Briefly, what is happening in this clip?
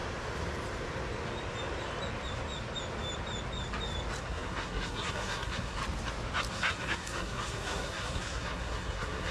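Dogs panting and moving about, with a few short knocks or scuffs, over a steady low background rumble.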